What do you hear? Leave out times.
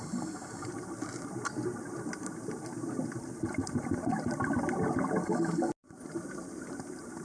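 Scuba diver's regulator heard underwater.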